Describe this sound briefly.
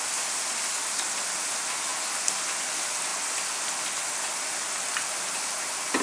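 Plantain slices frying in hot oil in a nonstick frying pan: a steady sizzle. A slotted spatula knocks against the pan a few times.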